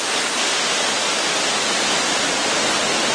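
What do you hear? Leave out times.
Waterfall in spate after days of heavy rain: a steady rush of water pouring over rock.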